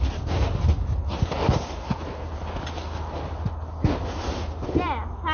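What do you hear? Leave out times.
Footsteps and scuffing in snow, with short knocks scattered through.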